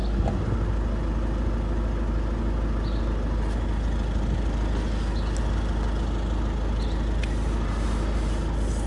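Car engine idling steadily, heard from inside the cabin as a low, even hum.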